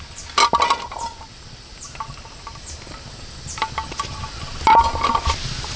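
A few sharp clinks with a brief ring: a cluster about three-quarters of half a second in and the loudest about four and a half seconds in, with lighter taps between. Short, high, falling chirps repeat in the background.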